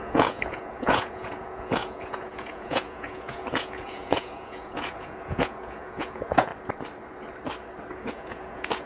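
Close-miked chewing of a mouthful of rice, sliced pork and kimchi, with irregular wet crunches and clicks several times a second, over a faint steady hum.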